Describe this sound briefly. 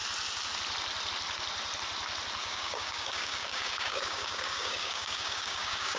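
Catfish steaks sizzling in hot oil and chili paste in a clay pot, a steady hiss with scattered crackles. A utensil scrapes and knocks against the pot now and then.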